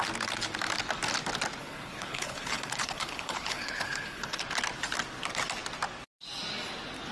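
Rapid, irregular clicking and tapping, thickest in the first three seconds, over the steady noise of a busy hall. The sound cuts out completely for a moment about six seconds in.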